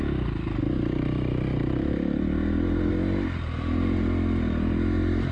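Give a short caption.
Dirt bike engine running hard while being ridden, its pitch rising and falling as the throttle opens and closes.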